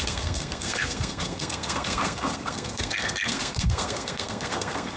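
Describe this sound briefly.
Duck quacking in short runs of quick calls, several times over.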